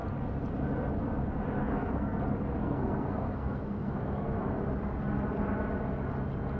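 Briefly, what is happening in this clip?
A steady engine drone with a constant low hum that holds without a break.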